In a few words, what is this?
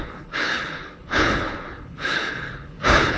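breathing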